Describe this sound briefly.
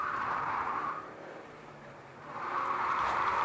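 Tyres of a Mitsubishi Lancer Evolution VIII squealing through corners on hardened old slicks.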